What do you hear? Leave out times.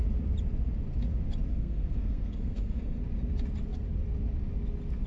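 Cabin sound of an Airbus A321 landing, heard from a window seat by the wing.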